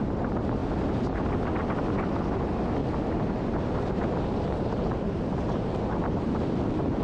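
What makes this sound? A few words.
wind noise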